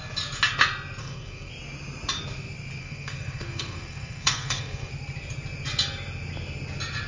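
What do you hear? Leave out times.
Sharp metallic clicks and clinks, about a dozen at irregular intervals, from a spoke wrench turning the spoke nipples of a bicycle wheel as the spokes are tightened, over a steady low hum.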